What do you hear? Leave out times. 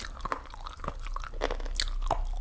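Close-miked chewing and biting: a person eating pieces of stir-fried chicken, with many short, sharp, wet mouth clicks at an uneven pace.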